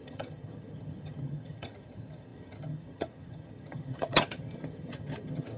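Scattered light clicks and ticks from a small circuit board and heatsink being handled and soldered on a cutting mat, with one much louder click about four and a half seconds in.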